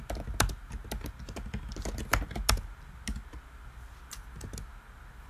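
Typing on a computer keyboard: a quick, irregular run of key clicks, a short sentence typed out, stopping about four and a half seconds in.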